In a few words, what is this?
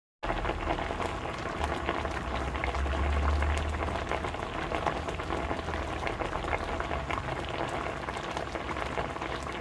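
crackling noise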